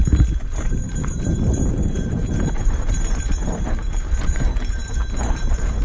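Mountain bike clattering down a loose, rocky trail: tyres knocking over stones and the bike rattling in a dense, uneven stream of clicks and knocks, over a steady low rumble.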